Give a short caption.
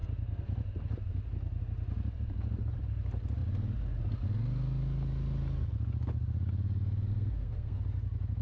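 Polaris ATV engine running while being ridden off-road, its revs rising and falling, with a few knocks.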